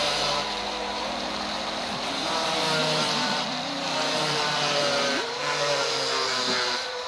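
Angle grinder with a cutting disc cutting into a computer keyboard: a high motor whine that sags as the disc bites and climbs back up, sharply about five and a half seconds in, over a gritty cutting hiss.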